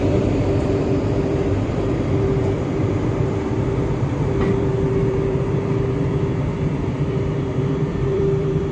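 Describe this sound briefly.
Indian Railways WAG-12B twin-section electric freight locomotive passing slowly, with a steady humming tone from its electrics over the rumble of wheels on the rails.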